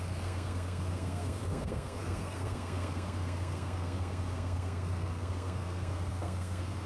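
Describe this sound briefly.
Hurricane-force wind and driving rain, with the gusts buffeting the microphone into a steady, heavy low rumble under an even rushing hiss.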